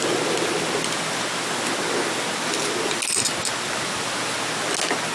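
Small metal parts of a metal construction toy set clicking and clinking together as they are handled and fitted by hand: faint ticks at first, a quick cluster of clicks about three seconds in and another near the end.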